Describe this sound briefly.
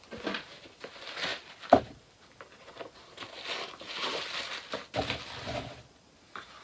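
Tissue paper rustling and crumpling in several short spells as the stuffing paper is handled inside a new loafer.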